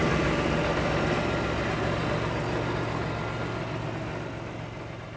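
1989 Chevrolet Cavalier Z24's 2.8-litre V6 idling steadily, fading out and stopping just before the end.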